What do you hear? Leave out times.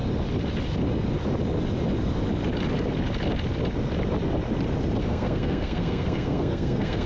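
Wind buffeting the microphone of a handlebar-mounted action camera on a mountain bike going fast, a steady rumble mixed with the tyres rolling over a dirt forest track. A few short rattles break through here and there.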